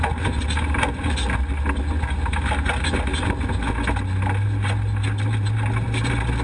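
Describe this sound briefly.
Off-road race vehicle's engine running hard on a rough dirt course, heard from on board over constant rattling and road noise.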